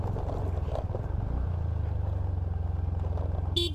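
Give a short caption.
Scooter engine running at low speed on a rough gravel track.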